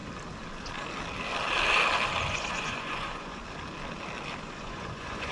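Steady rushing of river water, swelling for a moment about one and a half seconds in.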